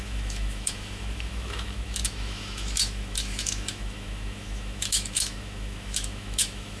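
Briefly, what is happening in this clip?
Light metallic clicks and rattles of a CPU cooler's aluminium heatsink and mounting bracket being handled and turned over.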